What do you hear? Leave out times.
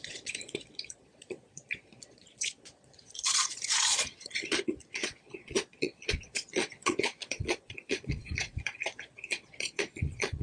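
Close-miked eating of Indomie Mi Goreng instant fried noodles: wet chewing and small mouth clicks.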